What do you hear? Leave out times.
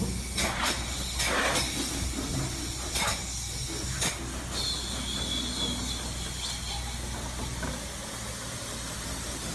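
Open-cell spray foam gun hissing steadily as it sprays foam onto the wall sheathing, over a low steady hum.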